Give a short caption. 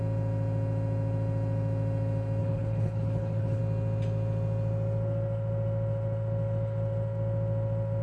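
Wheeled excavator's diesel engine running steadily.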